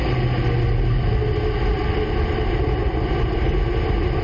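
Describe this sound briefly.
Racing vehicle at speed on a track, heard from a camera mounted just above the road.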